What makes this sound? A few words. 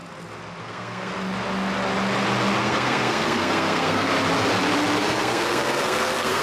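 pulling truck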